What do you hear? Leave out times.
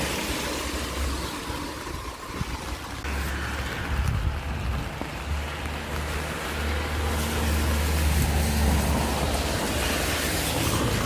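Traffic on a wet road: passing cars with tyres swishing on the wet asphalt, and a low rumble that swells and fades.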